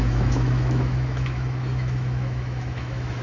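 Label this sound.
car engine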